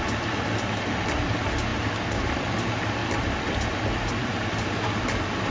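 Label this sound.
hum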